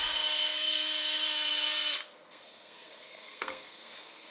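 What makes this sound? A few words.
cordless drill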